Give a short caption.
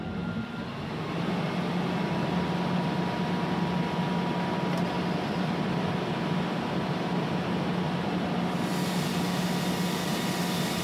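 Kaeser BS51 40 hp rotary screw air compressor starting up: a few clicks.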